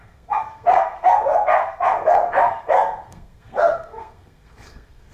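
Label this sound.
puppy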